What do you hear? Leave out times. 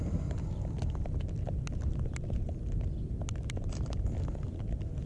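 Wind buffeting the microphone: a steady low rumble, with scattered clicks and rustles of handling.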